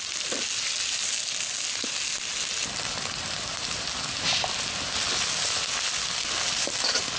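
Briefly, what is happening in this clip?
Onions and green chillies sizzling in hot oil in a black wok, with a slotted metal spatula scraping and clinking against the pan as they are stirred.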